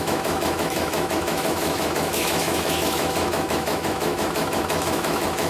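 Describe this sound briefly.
CNY computerized embroidery machine stitching at speed, a steady fast rattle of needle strokes, running on a newly fitted rotary hook.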